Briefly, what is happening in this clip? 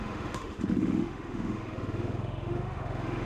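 Small single-cylinder four-stroke motorcycle engine (a Honda Pop) running under way.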